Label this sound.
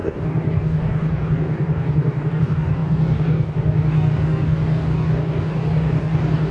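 boat engine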